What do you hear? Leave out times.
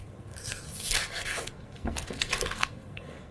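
Kitchen knife work: a knife and fork scraping through a boiled octopus tentacle, and a garlic clove crushed under the flat of a chef's knife on a wooden board. Scattered clicks and scrapes.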